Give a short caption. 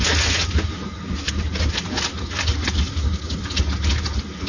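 Plastic bread bag crinkling as it is handled, in several short bursts, over a steady low hum.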